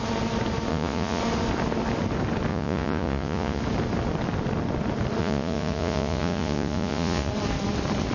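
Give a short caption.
DJI Phantom 2 quadcopter's motors and propellers running with a steady whirring hum, picked up by the onboard camera with wind noise on the microphone.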